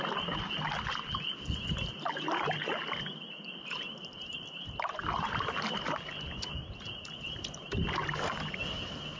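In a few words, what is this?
canoe paddle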